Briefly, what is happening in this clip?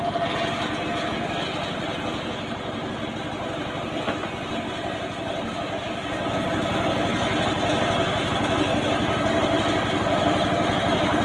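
Engine-driven circular saw of a mobile sawmill running steadily: a fast, even engine thrum under the blade's whine.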